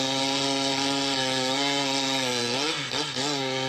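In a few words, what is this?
chainsaw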